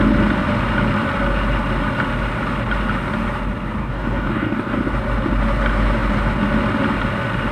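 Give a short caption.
Steady rush of wind over a camera mounted on a hang glider in flight, with a constant hum running through it.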